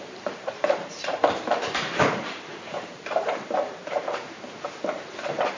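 Scattered light clicks, taps and scrapes of oil-painting tools being handled as paint is picked up from the palette.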